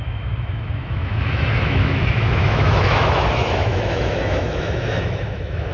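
Twin turbofan engines of a KC-46 Pegasus tanker running at takeoff thrust as it rolls down the runway and lifts off. The rushing jet noise grows louder about a second in, is loudest around liftoff, and eases a little as the tanker climbs away.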